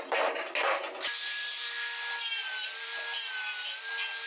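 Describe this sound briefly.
Metalwork on a steel car wheel rim.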